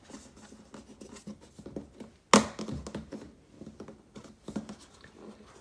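Hands handling a white cardboard laptop box and its paperboard insert tray, with soft rustling, scraping and small clicks. A single sharp knock about two and a half seconds in is the loudest sound.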